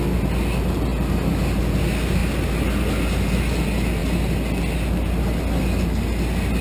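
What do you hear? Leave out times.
Athearn HO-scale EMD GP50 model locomotive running along the track close to the microphone: a steady rumble and hum from its small electric motor and wheels on the rails, with a few brief higher rustles along the way.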